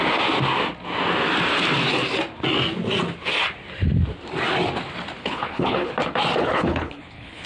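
Cardboard laptop box being opened and handled: lid and flaps scraping and rubbing, then a string of short knocks and rustles as the packing inside is moved, with a dull thump about three and a half seconds in.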